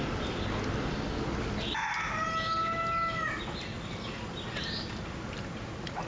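A rooster crowing once, about one and a half seconds in: a single held call lasting about a second and a half.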